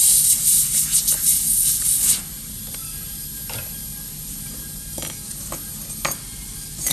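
Dental air syringe blowing short, fluttering bursts of air for about two and a half seconds, clearing plastic cutting dust off a typodont molar's cavity preparation. It is followed by a few light clicks of an instrument against the plastic tooth.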